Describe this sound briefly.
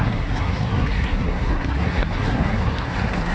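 Steady wind rushing over the microphone of a camera on a moving mountain bike, over the rolling of its tyres.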